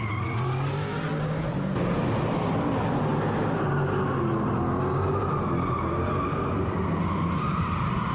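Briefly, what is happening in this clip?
V8-swapped Nissan S13 drift car's engine revving hard, its pitch rising and falling over and over as the driver works the throttle through a drift, with the tyres screeching as they slide.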